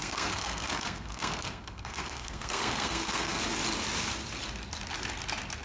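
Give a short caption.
A foil potato chip bag crinkling and crackling as it is handled and emptied, with chips spilling onto the glass bed of a copier.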